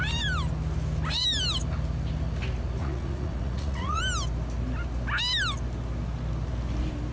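Nine-day-old kittens mewing: four short, high-pitched cries, each rising and then falling in pitch, the isolation calls of neonatal kittens left alone without their mother. A steady low hum runs underneath.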